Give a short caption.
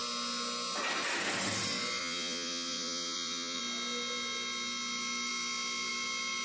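Electric hydraulic power unit of a four-post car lift running steadily with a hum and whine as it raises the unloaded lift toward the top.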